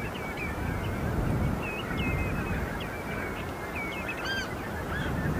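A flock of geese calling: a faint chorus of many short, overlapping calls, with one clearer call near the end, over a low rumble.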